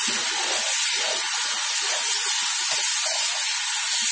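Spice paste of ginger and ground spices sizzling in hot mustard oil in a wok while it is stirred, a steady hiss: the masala being fried down until the oil separates.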